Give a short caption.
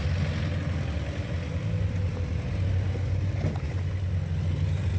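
VW diesel engine of a converted Jeep Wrangler running steadily at low revs as the Jeep crawls over boulders.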